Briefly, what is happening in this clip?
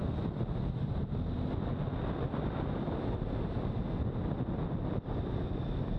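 Heavy wind rush on the microphone of a Honda CBR250R motorcycle running at high speed on a highway.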